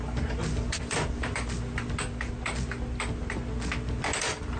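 Air hockey rally: quick, irregular clacks of the plastic puck striking the mallets and the table's rails, with the loudest flurry of hits near the end. Underneath runs the steady low hum of the table's air blower.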